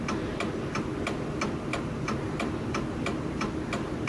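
Steady, even ticking, about three sharp clicks a second, over a low background hum inside the vehicle cabin.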